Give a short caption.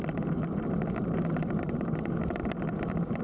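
Steady rush of wind over a bike-mounted camera's microphone, mixed with the road noise of a mountain bike's knobby tyre rolling on asphalt.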